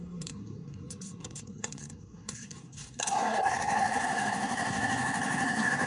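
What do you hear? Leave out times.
A few clicks as the three-phase plug is handled.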